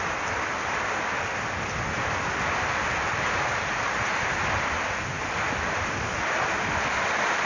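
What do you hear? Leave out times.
Heavy rain pouring steadily onto vegetation and open ground in a windy storm, a dense even hiss, with a few gusts of wind.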